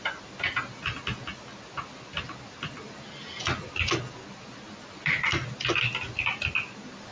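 Computer keyboard typing: irregular single key clicks, with a quicker, louder run of keystrokes about five and a half seconds in.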